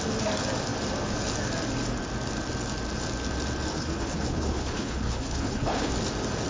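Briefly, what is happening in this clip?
Peeled hard-boiled eggs being crushed by gloved hands in a stainless steel bowl: a steady wet crackling, with a few light knocks against the bowl.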